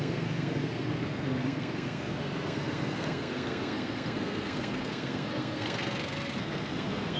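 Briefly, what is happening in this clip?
Street traffic: cars and a motorcycle running along a town road, a steady low rumble of engines and tyres.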